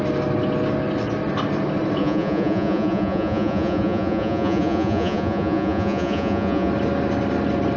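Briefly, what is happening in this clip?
Mercedes-Benz O 530 Citaro bus's OM 906 hLA inline-six turbodiesel pulling away under load, heard inside the passenger cabin, its pitch rising.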